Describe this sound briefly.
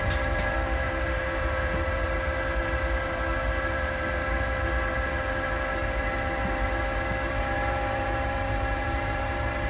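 Inside an MF67 Paris Métro car: the train's low rumble with several steady whining tones.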